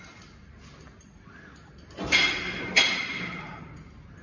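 Weight stack of a Xebex cable machine clanking twice in quick succession as the plates knock together, each with a metallic ring that dies away.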